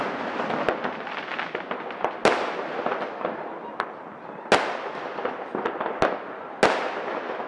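Fireworks going off: sharp bangs every second or so over a steady crackling, cutting off suddenly near the end.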